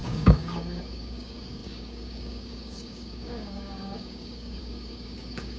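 A single sharp knock about half a second in, from something handled close to the microphone, then quiet room tone with a faint low hum, a brief soft murmur of a voice around the middle and a small click near the end.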